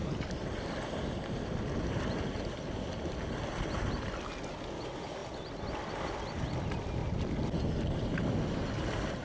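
Thermal spring water boiling up from underground and gushing into a shallow pool, a steady churning, splashing rush of water.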